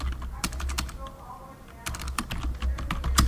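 Typing on a computer keyboard: two quick runs of keystrokes with a short pause between them, as a word is typed.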